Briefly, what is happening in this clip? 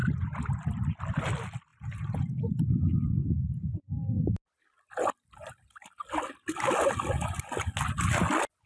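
Shallow muddy water splashing in several short bursts as hands grab at a fish and it thrashes at the surface.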